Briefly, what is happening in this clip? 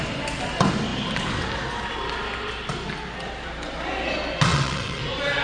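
Indoor volleyball rally.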